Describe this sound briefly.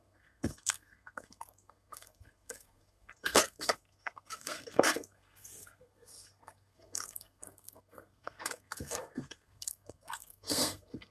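Close-miked chewing and mouth smacking of a person eating rice and curry by hand: irregular short, wet clicks and smacks, fairly quiet.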